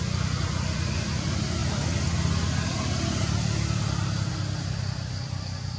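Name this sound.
vehicle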